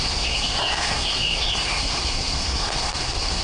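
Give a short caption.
Steady high-pitched insect chorus.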